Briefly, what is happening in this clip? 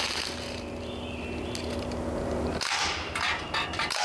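Umarex Steel Strike CO2 BB rifle firing.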